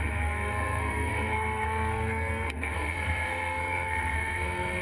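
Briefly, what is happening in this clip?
Race car's engine heard from inside the stripped, caged cabin, pulling hard with its pitch rising.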